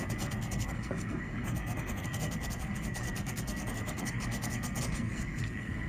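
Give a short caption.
Coloured pencil shading on paper: quick, faint scratchy strokes. Behind them are a steady low hum and a thin steady high tone.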